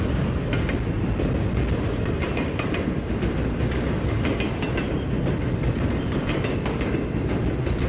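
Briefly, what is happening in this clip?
Freight train rolling past steadily, a continuous rumble with wheels clicking over the rail joints.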